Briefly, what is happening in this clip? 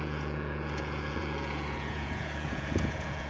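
Farm tractor engine running steadily under load while it pulls a rotary tiller bed-former through the soil, a constant low drone.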